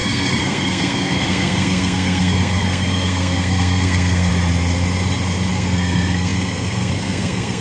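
Diesel engine of a Kubota DC-70 Plus combine harvester running steadily under load as it cuts rice, a constant low hum with machinery noise over it. It gets a little quieter near the end as the machine moves off.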